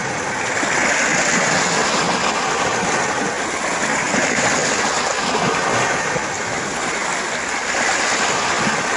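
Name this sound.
water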